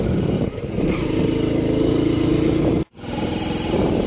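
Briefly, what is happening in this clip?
Scooter engine running at cruising speed with heavy wind rush over the microphone while riding.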